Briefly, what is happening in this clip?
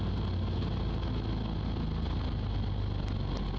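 Snowmobile engine running steadily at trail speed, loud and close.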